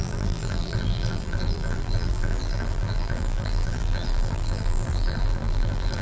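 Narrowboat's diesel engine running at low speed, a steady low rumble with a regular light tick, while small birds chirp.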